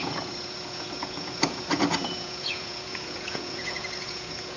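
A few faint, sharp metal clicks and taps, strongest about two seconds in, as a rivet is pushed by hand into the cast-iron shifting tower of a Ford Model A transmission, over a steady faint hum.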